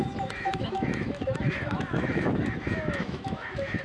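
A camel herd on the move: metal neck bells clanking and ringing steadily, with many short knocks of footfalls on dry ground.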